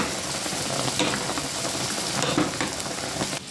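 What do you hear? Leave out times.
Kitchen knife cutting vegetables on a wooden chopping board: scattered sharp taps of the blade on the wood.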